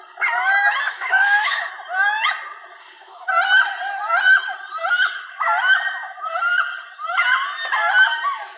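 Recorded wood duck calls played through a push-button sign's small speaker: a quick series of rising, squeaky calls with no depth, pausing briefly about two and a half seconds in before carrying on.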